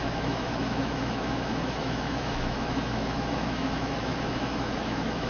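Steady background hiss with a faint low hum, unchanging throughout and with no distinct event: room tone.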